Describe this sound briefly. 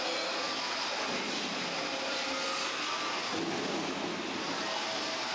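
Steady, loud noise of industrial machinery running on a factory floor, with a few faint steady tones.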